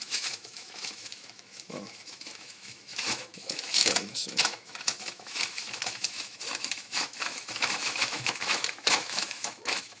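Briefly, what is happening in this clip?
Plastic mailing bag being torn open and handled by hand: irregular crinkling and rustling, with several louder crackles along the way.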